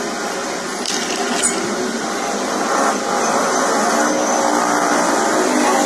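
Steady background hiss of room noise, with two light clicks about one and one and a half seconds in.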